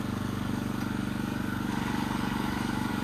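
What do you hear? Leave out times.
Troy-Bilt riding lawn mower engine running at a steady pitch.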